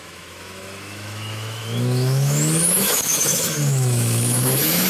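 Turbocharged car engine, fitted with a larger 62 mm throttle body, accelerating hard, heard from inside the cabin. It revs up through one gear, shifts about three seconds in, then pulls up through the next gear, with a high turbo whine rising each time.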